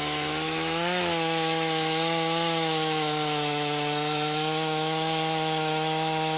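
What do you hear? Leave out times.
Stihl 038-clone two-stroke chainsaw running at full throttle while ripping lengthwise through dry, tough timber.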